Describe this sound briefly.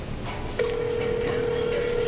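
Phone ringback tone playing from a smartphone held out on speaker.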